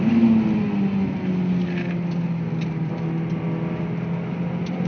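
Honda S2000's four-cylinder engine heard from inside the cabin at high revs, its pitch dipping briefly at the start and then falling slowly and steadily as engine speed drops, over road and wind noise.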